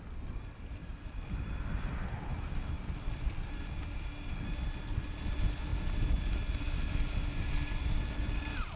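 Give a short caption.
Electric vehicle's motor, running in its Y (wye) winding, whining as it drives over rough ground, the whine rising and falling with speed over a heavy rumble.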